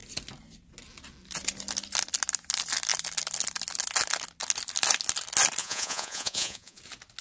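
A foil trading-card pack (2016 Donruss Optic) being torn open by hand, its wrapper crinkling and crackling densely for several seconds.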